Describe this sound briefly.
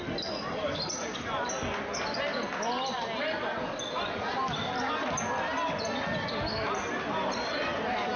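Basketball game sounds in a gymnasium: a ball dribbling on the hardwood court and sneakers squeaking, over steady spectator chatter echoing in the hall.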